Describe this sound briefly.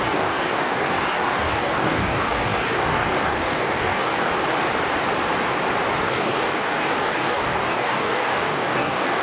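Shallow stream rushing over rocks, a steady unbroken water noise.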